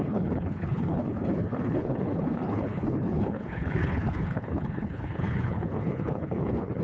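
Loud, steady wind rumble buffeting the microphone of a camera riding on a moving vehicle, with road and vehicle noise underneath.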